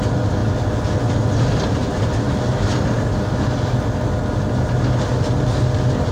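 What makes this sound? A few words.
locomotive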